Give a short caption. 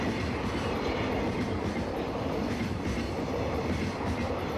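Container wagons of a freight train rolling past at speed, a loud, dense rumble of steel wheels on rail.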